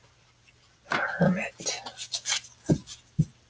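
Tarot cards being handled and shuffled by hand: a sharp tap about half a second in, then a run of soft, irregular clicks and riffles.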